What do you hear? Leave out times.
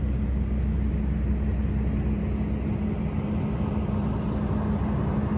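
A fire truck's engine running steadily with a constant low hum, amid voices.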